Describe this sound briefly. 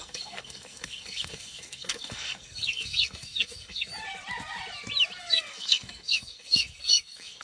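Newly hatched Rhode Island Red and Sasso cross chicks peeping.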